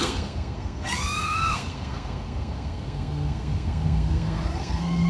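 5-inch FPV quadcopter's brushless motors and propellers whining, the pitch climbing and falling back in three throttle bursts: one at the start, one about a second in and one rising near the end. Under it runs a steady low rumble.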